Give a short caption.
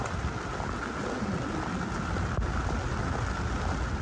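Rain pattering steadily.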